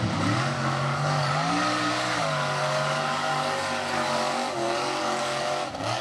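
Mega truck's engine revving hard through a mud pit, its pitch climbing in steps, holding high through the middle, then dropping away near the end, over the hiss of tires churning mud.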